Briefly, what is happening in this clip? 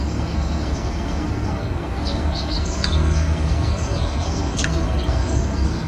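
Budgerigar giving short, scattered high chirps over a low steady hum.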